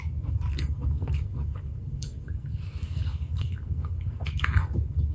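A person chewing a mouthful of corn on the cob from a seafood boil, heard as faint, irregular wet clicks and smacks.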